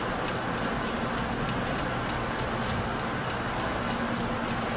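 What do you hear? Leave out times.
Mechanical laboratory stopclock running, its movement ticking in a steady, even, fast rhythm.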